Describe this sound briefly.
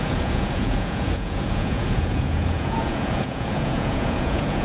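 Steady flight-deck noise of an Airbus A320 in flight, airflow and air conditioning, strongest at the low end. A few faint clicks sound through it.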